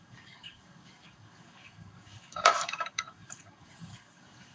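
A few light clicks and knocks of plastic baby-bottle parts being handled, bunched together from about two and a half to three and a half seconds in, over faint room tone.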